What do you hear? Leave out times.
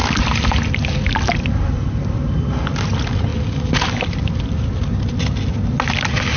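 Water sloshing and dribbling in a basin as hands squeeze and crumble soaked sand-cement lumps, with irregular crunches and small splashes as grit and pieces break off and drop in.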